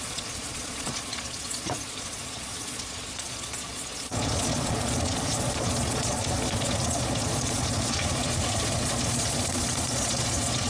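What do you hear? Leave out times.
Hamburg steak patties sizzling in hot oil in a nonstick frying pan.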